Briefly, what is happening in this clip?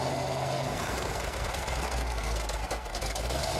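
A 1971 Plymouth Hemi 'Cuda's 426 Hemi V8 running steadily, heard close to its exhaust outlets.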